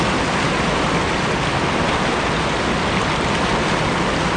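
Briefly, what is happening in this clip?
Fast mountain trout stream rushing over rocks and through whitewater riffles, a loud, steady rush of water with no pauses or changes.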